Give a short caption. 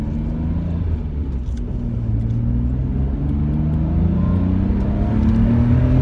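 Nissan Skyline R32 GT-R's twin-turbo straight-six heard from inside the cabin while driving, accelerating through the gears.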